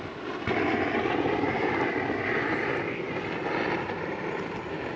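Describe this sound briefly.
Kubota U-35-4 mini excavator's diesel engine running and working, its pitch rising and falling with the load.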